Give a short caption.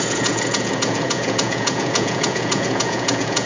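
South Bend 10-inch Heavy lathe running under power while its tool, fed by the compound rest, turns a taper on a bar of metal. A couple of clicks come first.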